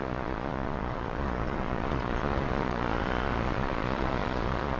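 Steady rushing wind noise on the microphone over open water, even and unbroken.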